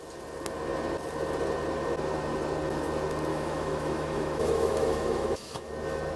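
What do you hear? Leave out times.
Metalworking on a welded steel tube frame.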